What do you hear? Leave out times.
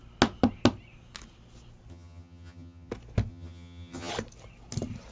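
Plastic and foil card-pack wrappers crinkling and tearing as trading cards are unwrapped and slid into plastic sleeves.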